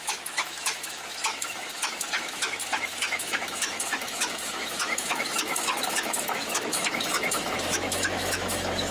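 Antique steel-wheeled tractor's engine running at a steady idle, with a regular clicking beat of about two to three clicks a second that quickens after a couple of seconds.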